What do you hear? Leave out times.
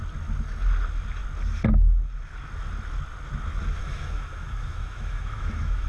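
Low steady rumble of wind and water against a small boat's hull at sea.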